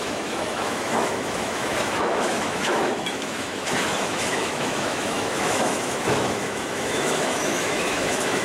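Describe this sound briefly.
Autorack cars of a freight train rolling past close by: a steady noise of steel wheels on rail.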